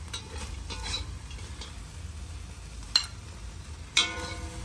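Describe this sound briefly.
Frog meat and greens sizzling in a black wok while a metal spatula stirs and scrapes against the pan.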